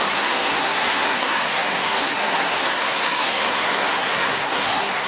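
Steady, even hiss of street noise, with no distinct knocks or horns standing out.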